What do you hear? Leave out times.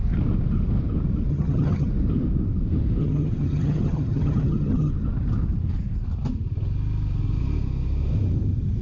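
Motorcycle engine running as the bike rides a rough dirt trail, heard from a camera mounted on the bike.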